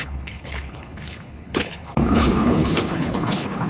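Footsteps walking up to a supermarket entrance, then, about halfway through, a sudden rise to the store's steady indoor background hum as the doorway is passed.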